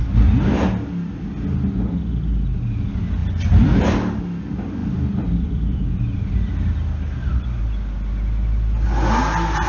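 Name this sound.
car engine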